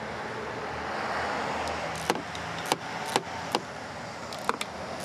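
A hand socket wrench working the small 8 mm bolts on a Stihl hedge trimmer's engine, making a few sharp, irregular clicks over a steady rumble of road traffic.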